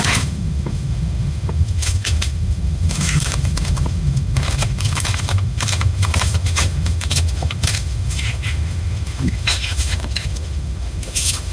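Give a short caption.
A stick scraping and prodding in dry earth at a hole, with knocks and rustles from a woven bamboo basket being handled: a run of short scrapes and clicks.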